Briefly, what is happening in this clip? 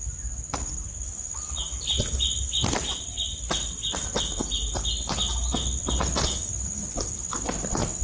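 Two spotted doves fighting, their wings flapping and clapping in irregular bursts.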